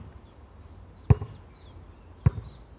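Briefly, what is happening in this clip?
A loose basketball bouncing on an outdoor court, each bounce softer and quicker than the last as it comes to rest.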